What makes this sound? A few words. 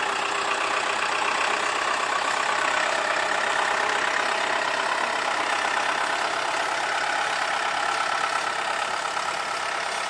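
tractor engine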